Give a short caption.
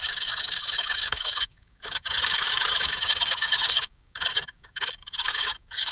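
A flat metal file rasping against a small metal door-lock part in repeated short back-and-forth strokes, some quick and some drawn out, with short pauses between runs. A thin high ring sounds along with the strokes.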